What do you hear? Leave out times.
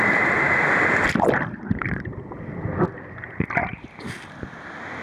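Water rushing down a water-slide chute under a sliding rider.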